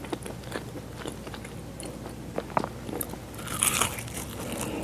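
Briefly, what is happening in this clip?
Close-miked eating of flaky puff-pastry egg tarts: crisp bites into the pastry shell crackling and crunching, with chewing in between.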